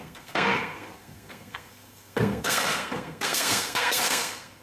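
Pneumatic nail gun firing nails through timber cladding boards into a wooden frame. Each shot is a sharp bang with a hiss of air. There is one knock about half a second in, then a quick run of shots from about two and a half seconds in.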